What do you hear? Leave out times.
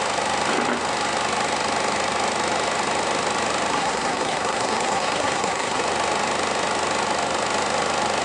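Home-movie film projector running with a steady mechanical whir and clatter.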